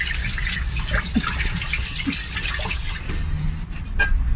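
Hand swishing and rubbing uncooked rice in water in a small stainless steel saucepan: continuous sloshing and dripping as the rice is washed, with a low knock near the end.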